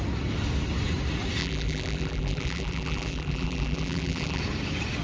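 Passenger train coaches rolling past at close range: a steady, loud rumble of steel wheels on the rails.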